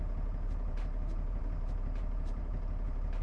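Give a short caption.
LMTV truck's diesel engine idling steadily, heard from the cab.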